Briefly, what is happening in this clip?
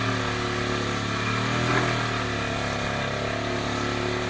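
Honda Rincon 680 ATV's single-cylinder four-stroke engine running at a fairly steady pitch under load as the quad works through deep mud.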